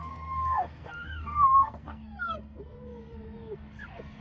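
Six-week-old Lycan Shepherd puppy howling: a string of high, short howls that bend in pitch and drop away at their ends, the loudest about one and a half seconds in, followed by a lower howl and a few brief ones near the end.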